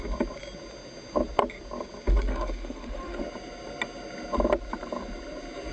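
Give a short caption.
Underwater noise through a camera housing mounted on a speargun.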